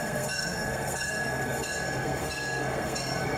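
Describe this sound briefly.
Diesel locomotive air horn blowing a long chord for a grade crossing, with short breaks.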